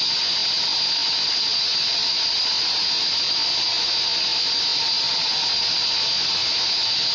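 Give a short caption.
Band sawmill running and cutting lengthwise through a mahogany log: a loud, unchanging high whine and hiss from the saw.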